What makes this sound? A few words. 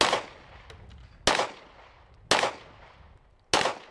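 pistol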